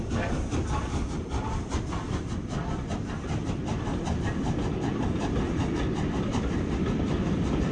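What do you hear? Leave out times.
Steam train running.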